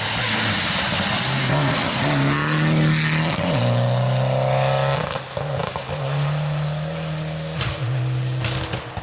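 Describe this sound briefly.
Rally car engine revving hard through the gears on a wet gravel stage. The engine note climbs, drops at each gear change several times, and builds as the car comes past, over a steady hiss of rain.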